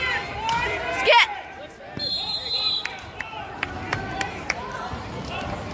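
Shouting voices in a gym, with a loud yell about a second in. About a second later a referee's whistle blows for just under a second, and sharp knocks and squeaks from the gym floor are scattered throughout.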